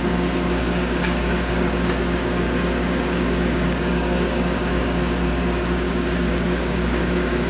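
Philco microwave oven running with its cover off, a steady mains hum from its fan and transformer. It is running but not heating: the high-voltage fuse is open, so the magnetron gets no high voltage.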